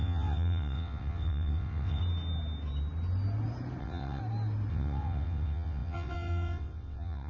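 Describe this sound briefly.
Diesel engines of several pick-and-carry hydraulic cranes revving up and down repeatedly as they take the weight of a heavy machine on their booms.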